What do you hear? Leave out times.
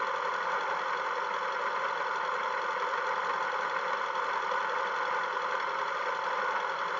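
A Volkswagen's engine running steadily: an even drone that holds the same pitch and level throughout.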